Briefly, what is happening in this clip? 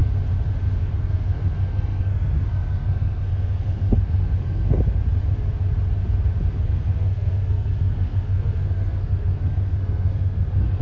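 Ship's engine running with a low, steady rumble, heard on board a salvage vessel.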